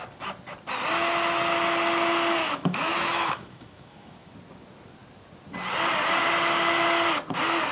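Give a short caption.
Electric drill with a 2 mm bit boring pilot holes into a wooden strip.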